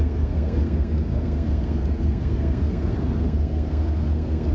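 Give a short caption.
Car cabin noise while driving on a wet road: a steady low rumble of tyres and engine.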